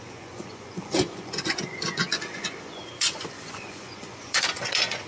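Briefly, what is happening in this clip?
A handful of sharp clicks and knocks.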